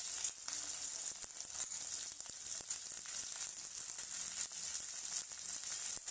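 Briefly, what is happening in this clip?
Chopped onion, green chillies, capsicum, tomato and peas sizzling steadily in hot oil in a kadhai as they are stir-fried. A steel spoon scrapes and clinks against the pan again and again.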